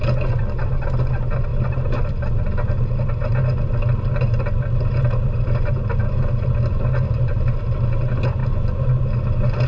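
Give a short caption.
ATV engine running steadily as the quad drives over gravel and dirt, with scattered clicks and rattles on top throughout.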